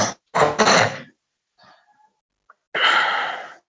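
A person's breath sounds: two sharp exhalations in the first second or so, the second one louder, then a longer sigh-like breath about three seconds in.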